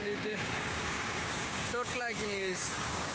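Steady road traffic noise, with a man's voice coming in twice in short bursts.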